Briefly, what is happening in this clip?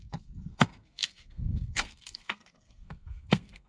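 Hatchet chopping small pieces of wood into kindling.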